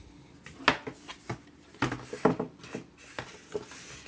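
Cardboard laptop packaging being handled: a few sharp knocks and short scrapes as the box and its inner packing are moved, the loudest knock about a second in.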